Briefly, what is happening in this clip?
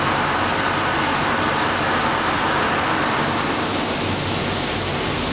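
Ice-making plant machinery running: a steady, even rushing noise.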